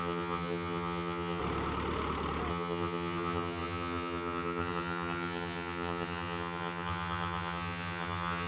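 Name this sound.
tractor engine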